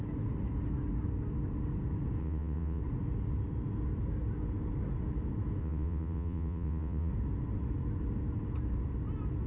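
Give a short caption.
Steady cabin noise inside a Boeing 737 MAX 8 descending on approach: a loud, even low rumble of airflow and the CFM LEAP-1B engines, with a faint steady hum.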